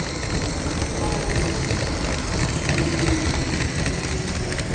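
LEGO model Westbahn KISS double-deck train running past on plastic LEGO track: a steady rolling rumble of its motor and wheels.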